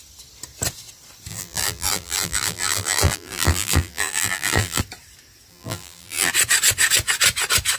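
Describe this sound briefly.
Machete blade shaving and scraping bamboo strips against a wooden log.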